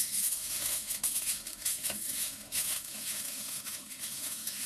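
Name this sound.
aluminium foil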